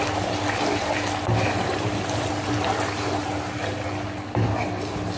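Wooden spoon stirring a tomato sauce as it cooks in a non-stick frying pan, a soft wet swishing with two sharp knocks of the spoon against the pan, one about a second in and one near the end.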